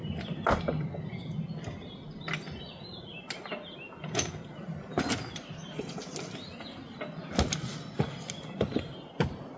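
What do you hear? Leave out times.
Irregular sharp knocks of stone on stone as rocks are picked from a pile and set into a dry stone wall.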